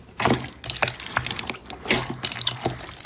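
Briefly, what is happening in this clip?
Hands squishing and kneading wet, glossy red slime packed with foam beads.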